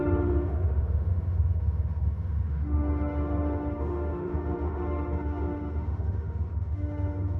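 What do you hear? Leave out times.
Horn of a GE ES40DC freight locomotive sounding the grade-crossing signal: two long blasts, a short one and a long one, over a steady low rumble.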